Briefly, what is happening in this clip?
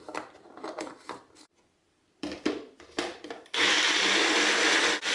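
Personal blender: the plastic cup of green peas clatters and knocks as it is handled and fitted onto the motor base.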